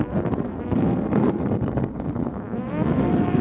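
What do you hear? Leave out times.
Parrot Disco drone's electric motor and propeller whining.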